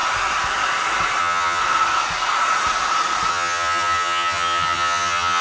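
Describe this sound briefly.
Small travel hair dryer running: a steady whine over rushing air.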